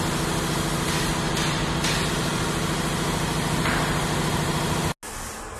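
CNC plastic sheet welding and rolling machine running with a steady mechanical hum while it rolls a plastic sheet into a cylinder. The hum cuts off sharply about five seconds in, giving way to a quieter steady noise.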